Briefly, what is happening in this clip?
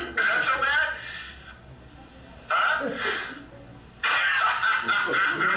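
Voices from a cockpit video played over the room's speakers, hard to make out, cutting in and out abruptly several times.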